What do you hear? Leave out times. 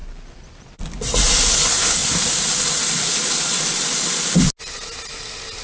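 A raw burger patty sizzling in a hot nonstick frying pan over a gas flame.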